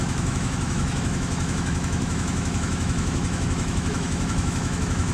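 The inboard engine of a small covered passenger boat runs steadily under way, with a low, even hum and no change in speed.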